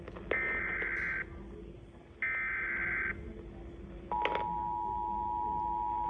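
Emergency Alert System broadcast over AM radio: two short buzzy bursts of SAME header data, about a second each, end the triple header that opens a tornado warning. About four seconds in, after a click, the steady two-tone EAS attention signal starts and holds, heard through the radio's speaker.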